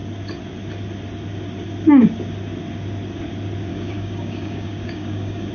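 One short vocal sound falling in pitch about one and a half seconds in, over a steady low hum of room noise.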